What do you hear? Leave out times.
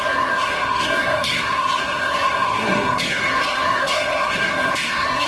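A steady drone of several held, whistle-like tones over a hiss, unchanging in level, with faint scattered clicks.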